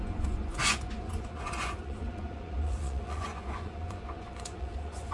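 Gloved hands rubbing and pressing on a tablet's glass screen and frame: two short scratchy rubs about a half and one and a half seconds in, then fainter ones, over a faint steady hum.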